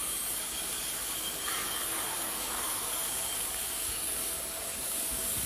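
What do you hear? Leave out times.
Five-axis CNC router's spindle running steadily while its cutter carves a small model car.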